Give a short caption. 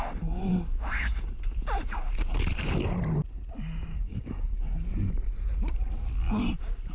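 Surfboard paddling.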